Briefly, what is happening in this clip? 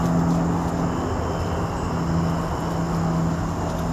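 A steady low hum under the thin, steady buzz of insects in the weeds.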